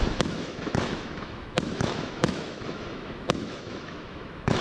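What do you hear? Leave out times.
Wolff 'Cruel Traction' fireworks battery firing shot after shot: a long run of sharp bangs from launches and bursting shells, closely spaced and without a break.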